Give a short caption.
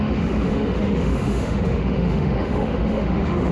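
Keisei 3100-series electric train running, heard from the cab: a steady running rumble with scattered sharp clicks from the wheels over rail joints.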